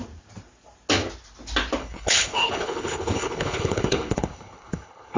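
An Apple IIe is switched on with a sharp click and gives a short beep. The Apple II floppy drive's head then chatters rapidly for about two seconds as it steps back against its stop to recalibrate at boot, after which the drive motor runs with a faint steady hum.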